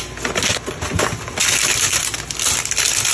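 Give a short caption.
Groceries being handled in a pull-out pantry: scattered clicks and knocks of packets and boxes against chrome wire baskets, and plastic snack packaging crinkling.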